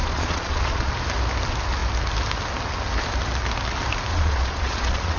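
Footsteps through wet fallen leaves in the rain: a steady patter and rustle with scattered small ticks, over a low rumble.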